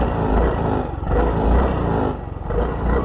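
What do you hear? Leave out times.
Yamaha Fazzio scooter's 125 cc single-cylinder engine running through its stock exhaust, rising and falling in loudness several times.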